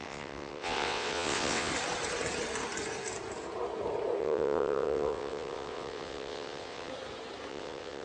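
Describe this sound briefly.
O scale model train running on the layout.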